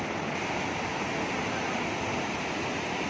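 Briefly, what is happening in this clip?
Fast, muddy river water rushing over rocks and a low stone weir, churning into white water: a steady, even rushing noise.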